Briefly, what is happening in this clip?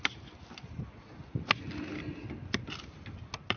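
A shovel and a mattock digging into earth and stones, about seven sharp strikes at irregular intervals.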